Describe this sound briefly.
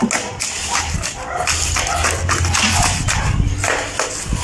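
Metal shovels scraping and knocking as a wet soil, cement and trash mix is shovelled and pressed into a wooden block mold.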